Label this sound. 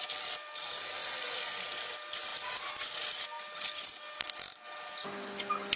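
file and drill press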